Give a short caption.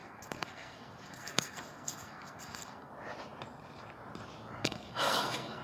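Rustling and scraping handling noise with scattered sharp clicks, from clothing and the phone or earphone mic rubbing as the wearer walks.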